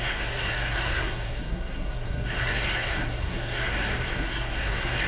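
Hissing from car-wash cleaning equipment in the vacuum bay, coming in several separate bursts of under a second and a half that start and stop abruptly, heard muffled from inside a car over a steady low cabin rumble.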